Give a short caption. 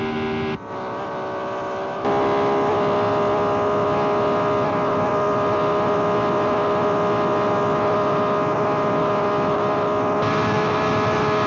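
1960s open-wheel race car's engine heard from on board at high revs.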